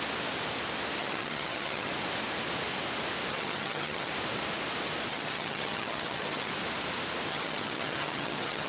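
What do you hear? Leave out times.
Steady, even hiss with nothing else in it: recording or transfer noise on the soundtrack of a silent home-movie film.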